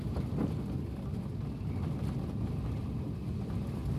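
Steady low rumble of a vehicle driving on a paved road, heard from inside the cab: engine and tyre noise, with a brief knock about half a second in.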